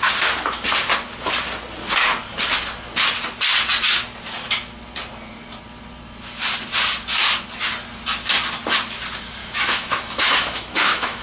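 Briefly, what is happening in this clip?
Workshop handling noise.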